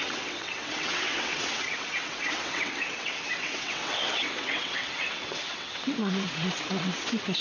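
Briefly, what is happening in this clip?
Rainforest ambience.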